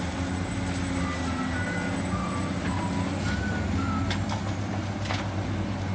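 Large Caterpillar hydraulic excavator working, its diesel engine running steadily, with a couple of short metallic clanks about two-thirds of the way through and faint higher tones that shift in pitch.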